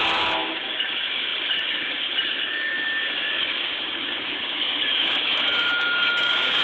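Norfolk Southern diesel freight locomotive's air horn sounding and cutting off under half a second in, followed by the steady noise of the locomotives' engines and the train passing close by.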